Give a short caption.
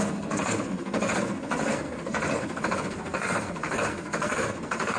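Ford 3600 tractor's three-cylinder engine running.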